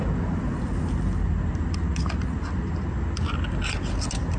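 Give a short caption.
Steady low outdoor rumble.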